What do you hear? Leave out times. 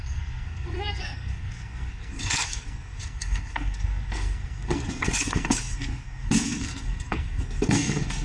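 Wooden practice spears clacking against each other and against wooden shields in sparring, a long run of sharp, irregular knocks.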